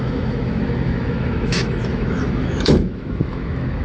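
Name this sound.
car door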